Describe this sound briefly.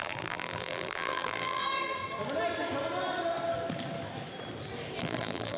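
A basketball bouncing on a hardwood gym floor during play, with players and spectators calling out in a large, echoing gym.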